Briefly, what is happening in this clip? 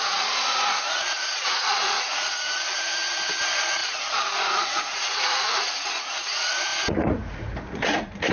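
Table saw cutting wood boards in several stretches, its blade whine wavering as the wood feeds through.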